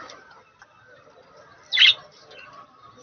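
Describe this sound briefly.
Budgerigars chirping.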